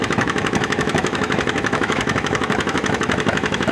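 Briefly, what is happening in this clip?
John Deere two-cylinder tractor engine working hard under load, its exhaust popping in a fast, steady beat as it pulls the weight-transfer sled.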